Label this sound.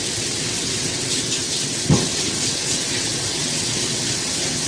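hiss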